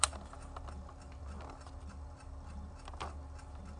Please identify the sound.
Sound effects > Objects / House appliances
COMCam-Blue Snowball Microphone, CU Canon DL 9000, Film Compartment, Open, Close Nicholas Judy TDC
A Canon DL-9000 film compartment opening and closing.
film-compartment, close, foley, Blue-Snowball